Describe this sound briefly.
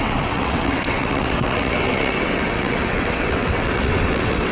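Electric commuter train pulling away over the rails, a steady running noise.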